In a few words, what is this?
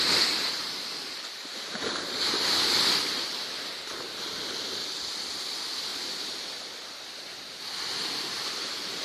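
sea waves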